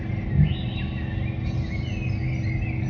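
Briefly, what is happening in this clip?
Many birds chirping and twittering in a dawn chorus over a steady low hum.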